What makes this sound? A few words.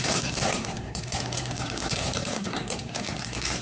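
paper filter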